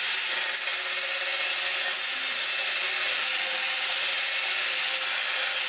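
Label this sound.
wire wheel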